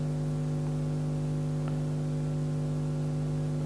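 Steady, quiet electrical mains hum picked up by the lectern microphone's sound system: a low buzz with several steady tones stacked above it and no other sound.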